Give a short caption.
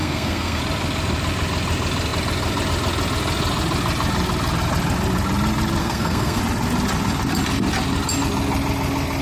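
Diesel engines of a JCB 3DX backhoe loader and a tractor running steadily, with a couple of sharp knocks.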